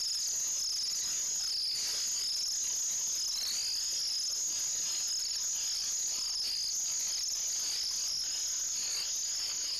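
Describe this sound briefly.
Steady, loud chorus of night insects, a continuous high-pitched chirring with no break.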